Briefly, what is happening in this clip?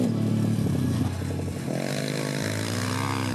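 Four-stroke pit bike engine revving hard, its pitch rising and falling again and again with the throttle as the bike rides past.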